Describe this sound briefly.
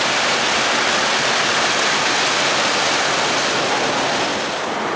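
Freight train of loaded hopper wagons rolling past.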